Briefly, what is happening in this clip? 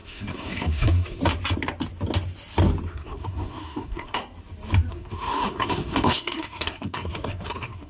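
Irregular clicks, taps and rubbing of a wire retaining ring being stretched and worked into place around the rubber door boot of an LG front-load washer.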